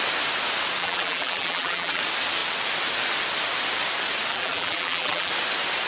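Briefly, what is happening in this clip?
Compressed air blowing off from a Leroi 185 CFM tow-behind air compressor with its Perkins four-cylinder diesel running.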